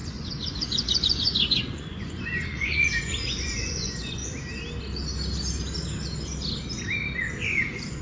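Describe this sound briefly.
Songbirds chirping and trilling in waves.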